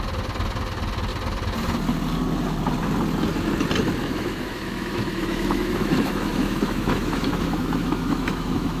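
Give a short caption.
Steady engine-like running from a toy remote-control dump truck.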